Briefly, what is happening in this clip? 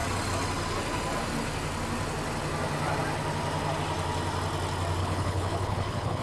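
Jet engine of a distant fighter jet in flight: a steady rushing noise with a low hum underneath.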